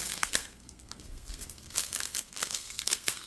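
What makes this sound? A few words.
plastic packaging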